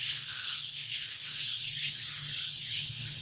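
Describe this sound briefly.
Hands rubbing a sheet of paper down onto an inked gel printing plate to lift the print.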